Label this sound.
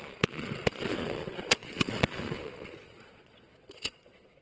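shotgun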